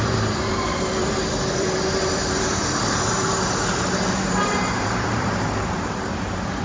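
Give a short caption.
City street traffic.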